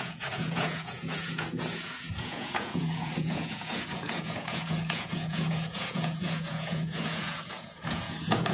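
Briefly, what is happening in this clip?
Fast back-and-forth hand scrubbing on a refrigerator door's plastic and rubber seal.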